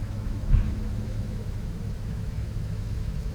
thunderstorm at distance ... SASS on a tripod ... bird calls ... wing beats ... from starling ... wood pigeon ... collared dove ... blackbird ... background noise ... traffic ... voices ... donkey braying ... car / house alarm ... and then the rain arrives ...
Malton, UK